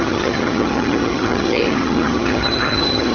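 Instant Pot pressure cooker's control panel giving one short, high beep about two and a half seconds in while its yogurt program is being set, over quiet kitchen room tone.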